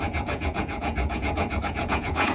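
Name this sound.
belt grinder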